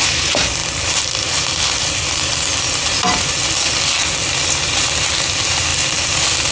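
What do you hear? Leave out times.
Bean sprouts and vegetables stir-frying and sizzling in a pan, with a few sharp clacks of the utensil against the pan.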